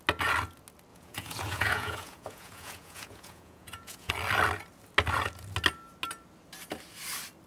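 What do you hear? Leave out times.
Wire oven brush scraping across the brick deck of a wood-fired pizza oven, sweeping it clean in a series of separate strokes with a few sharp knocks in between.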